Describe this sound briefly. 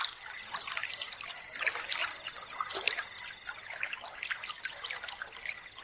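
River water trickling and babbling over stones. A high, rapidly pulsing trill of night insects sits above it.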